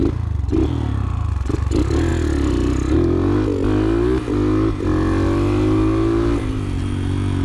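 Single-cylinder four-stroke engine of a modified Yamaha TTR125 flat-track bike, blipped a few times, then revving up hard as the bike accelerates, its pitch climbing with a couple of brief dips before holding high and easing slightly near the end.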